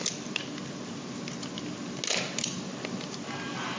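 Plastic clicks of a Skewb twisty puzzle being turned by hand, the freshly reassembled puzzle working again: two sharp clicks near the start and a short cluster of clicks about two seconds in.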